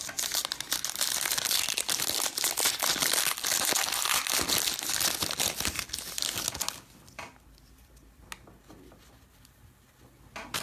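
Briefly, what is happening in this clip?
Sports card pack wrappers being torn open and crinkled by hand, in three long spells of crackling with short pauses between.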